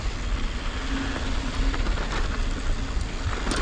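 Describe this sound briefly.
Mountain bike rolling down a loose, dusty dirt singletrack: tyre noise on the dirt and the bike's rattle, under a steady low rumble of wind buffeting the microphone.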